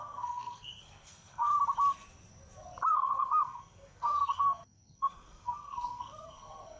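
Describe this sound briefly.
Zebra dove (perkutut) singing.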